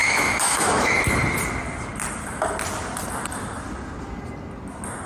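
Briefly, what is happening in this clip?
Table tennis rally: the ball clicks off the players' bats and bounces on the table in quick runs of sharp taps. There are a few quieter pauses between points.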